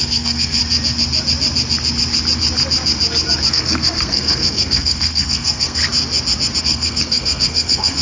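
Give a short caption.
A steady insect chorus.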